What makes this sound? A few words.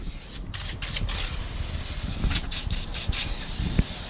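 scrub brush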